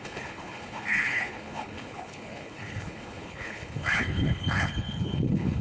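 Short harsh cawing bird calls, one about a second in and two more close together about four seconds in, while a white duck dabbles its bill in shallow pond water, making uneven low splashing and slurping in the last two seconds.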